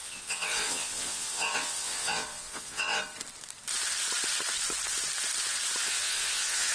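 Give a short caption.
Salmon pieces sizzling in oil on a flat metal griddle.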